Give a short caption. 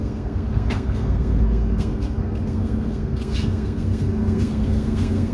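Solaris Urbino 12 IV city bus running.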